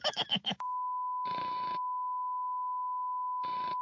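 A television colour-bars test-pattern tone: one steady, high-pitched beep that starts just under a second in, after a short laugh. It is broken twice by short bursts of static hiss.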